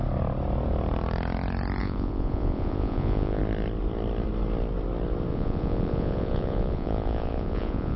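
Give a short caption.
Husqvarna 701 Supermoto's single-cylinder engine under way, its pitch rising and falling as it accelerates and eases off.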